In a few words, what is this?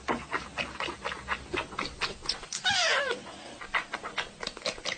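cat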